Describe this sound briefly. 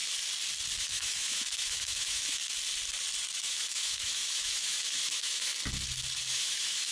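Sliced bell peppers and onion sizzling in olive oil on a Blackstone 22-inch griddle: a steady crackling sizzle.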